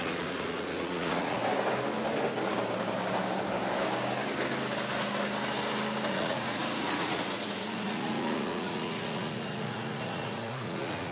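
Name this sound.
race car engine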